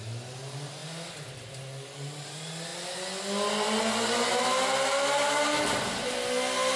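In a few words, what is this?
motorcycle engine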